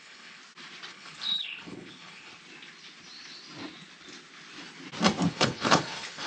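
Kitchen knife chopping a skinned mamushi into pieces on a plastic cutting board: a quick run of about seven sharp knocks near the end, as the blade goes through the snake's hard bones. A bird chirps briefly about a second in.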